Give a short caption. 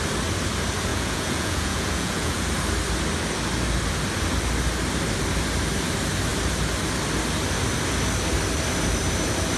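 Steady, even machinery whir of a pepper sorting and packing line, with conveyors and ventilation units running.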